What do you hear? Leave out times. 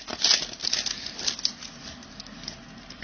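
Foil wrapper of a Magic: The Gathering booster pack crinkling and tearing as it is opened by hand.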